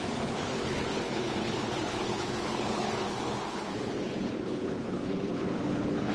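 Dirt-track race car engines running hard as a pack of cars laps the oval. The sound changes abruptly about three and a half seconds in, where the footage is cut to another lap.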